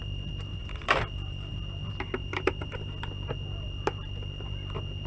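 A few scattered clicks and knocks, the loudest about a second in, as the plastic back cabinet of a CRT television is handled to be opened. Under them runs a steady high-pitched tone and a low hum.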